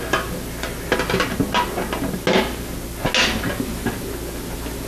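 Light handling ticks on a stainless steel gravity filter housing as its parts are fitted and turned, with two sharp metal clicks about a second apart midway.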